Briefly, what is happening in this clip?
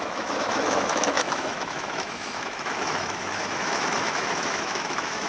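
Rain falling steadily on the motorhome's roof, heard from inside as an even hiss.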